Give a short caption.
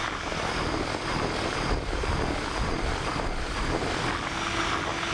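Cordless drill with a whisk attachment running, churning damp groundbait in a plastic bucket as it is mixed with water.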